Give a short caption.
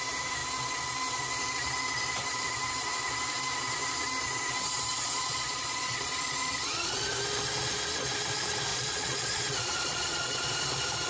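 Electric mixer running steadily with a whining motor as it creams butter and sugar.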